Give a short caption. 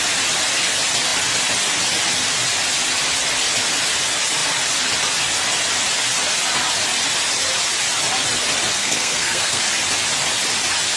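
Heavy hail falling: a loud, steady hiss of hailstones pelting the ground.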